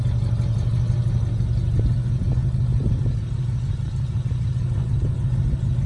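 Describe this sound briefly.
1971 Chevrolet C/50 grain truck's engine running with a steady low drone as the truck drives slowly.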